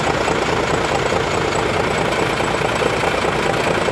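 Intercity bus engine idling steadily, heard right at its chrome twin-tip exhaust outlet. The note is aggressive and racing-like.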